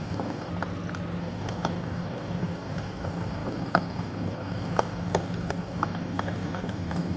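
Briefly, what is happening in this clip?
Metal spoon stirring a thick flour-and-colour slime paste in a glass, with irregular clicks and scrapes of the spoon against the glass. A steady low hum runs underneath.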